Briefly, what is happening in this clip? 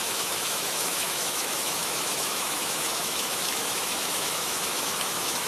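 Heavy rain falling, a steady, even hiss with no let-up.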